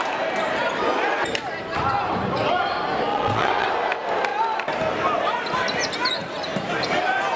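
Live basketball game in a gym: a crowd of spectators talking and shouting, with the ball bouncing on the hardwood court and frequent sharp knocks.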